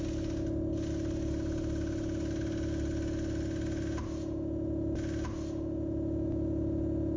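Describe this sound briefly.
A loud, steady hiss with a machine running.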